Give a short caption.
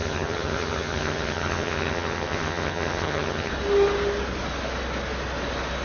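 Buses running on a road.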